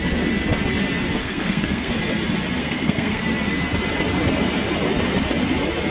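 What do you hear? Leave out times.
Steady rumble and road noise of a moving vehicle at a constant pace, with a faint high whine running through it.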